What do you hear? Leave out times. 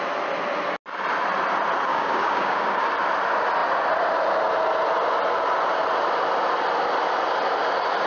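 Steady, loud highway road and wind noise from a car driving alongside tractor-trailers, tyres and truck running together in one dense rush.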